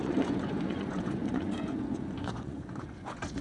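Steel wheels of a 7.5-inch gauge miniature train rolling slowly along the track: a steady rumble with scattered irregular clicks and knocks.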